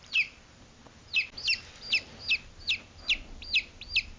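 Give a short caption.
Showgirl silkie chick peeping.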